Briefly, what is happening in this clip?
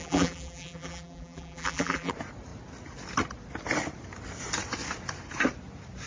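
Aluminium garden hand tools knocking and clinking as they are handled and slotted into a fabric carrying tote. It is a string of about half a dozen irregular sharp clicks and knocks.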